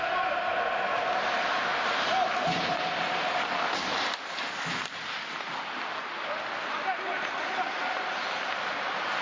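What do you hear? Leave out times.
Ice hockey game sounds: skates scraping the ice, sticks and puck knocking against each other and the boards, and indistinct shouts from players.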